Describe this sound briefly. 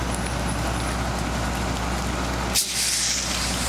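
Fire engine running steadily, a constant low drone, as it pumps water to the hose lines.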